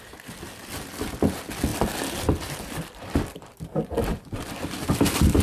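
Clear plastic wrapping crinkling and cardboard rustling as a hand works a boxed upright vacuum cleaner loose, in irregular scrapes and crackles.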